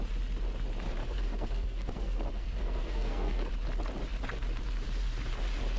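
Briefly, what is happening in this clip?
Wind buffeting the microphone.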